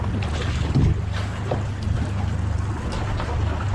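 Outboard motor running steadily at idle, with water and wind noise around the boat. A single sharp knock sounds about half a second in.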